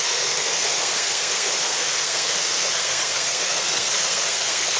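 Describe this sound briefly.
Waterfall cascading over rocks close by: a loud, steady rush of falling water.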